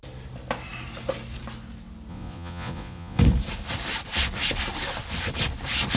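A hook-and-loop MOLLE panel slapped onto the fabric back of a truck seat with a sharp knock about halfway in, then pressed and rubbed down by hand in a run of rough strokes. A few faint clicks of handling come before it.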